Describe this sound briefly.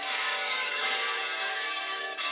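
Several church bells swinging full circle on counterweighted headstocks in a general peal (Spanish-style volteo), their strokes overlapping in a loud, continuous clangour.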